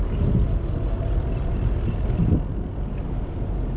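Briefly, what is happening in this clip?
Wind rumbling on the microphone over open water, with a faint steady hum from a boat engine.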